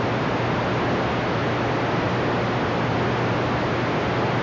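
CB radio receiver hissing steadily with open-squelch static while no station is keyed up on the channel, with a faint low hum underneath.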